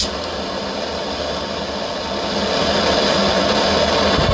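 Hand-held gas blowtorch on a propane-mix canister being lit: the gas comes on with a single sharp click as it ignites. The flame then burns with a steady hiss that grows a little louder.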